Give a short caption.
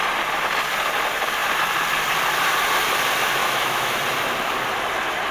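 Jet ski engines running on open water.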